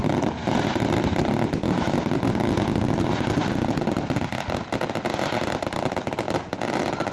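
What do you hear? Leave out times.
Consumer fireworks going off in a continuous barrage: a dense, unbroken stream of rapid pops, bangs and crackling from multiple shots firing at once, like a finale.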